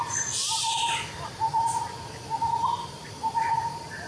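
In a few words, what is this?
animal call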